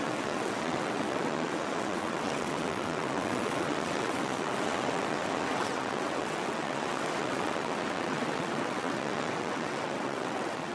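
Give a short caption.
Heavy surf breaking and washing over a rocky shore: a steady rushing of rough sea.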